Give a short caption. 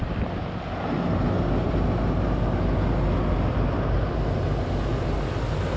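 Carrier Gemini heat pump outdoor unit running with a steady hum and whoosh from the compressor and fan, its outdoor coil heavily iced up.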